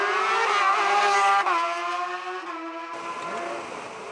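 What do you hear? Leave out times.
Race car engine accelerating hard up the road.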